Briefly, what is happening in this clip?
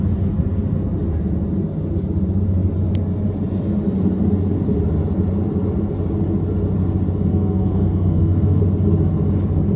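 Heavy-lift helicopter hovering with a load on a long line.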